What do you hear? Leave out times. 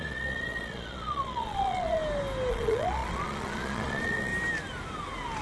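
Emergency vehicle siren wailing.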